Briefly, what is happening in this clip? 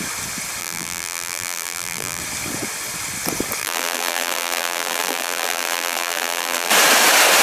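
River rapids, water rushing over rocks.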